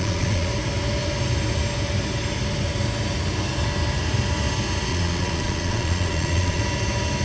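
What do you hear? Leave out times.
Gas furnace's draft inducer motor running with a steady hum.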